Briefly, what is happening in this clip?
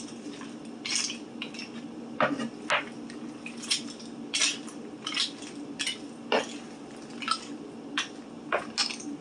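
A cooking utensil stirring and scraping potatoes and vegetables around a pan, with irregular clinks and scrapes against the pan, over a low steady hum.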